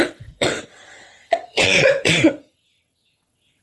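A woman ill with fever coughing in a fit of about five coughs, the loudest two coming together about two seconds in.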